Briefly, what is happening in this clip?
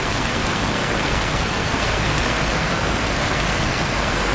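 Steady rain, an even hiss with faint scattered drop ticks, playing as the masking sound of a subliminal audio track.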